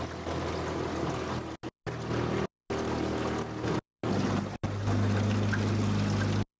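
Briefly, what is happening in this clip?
Small outboard motor running steadily, pushing a small aluminium boat across the water.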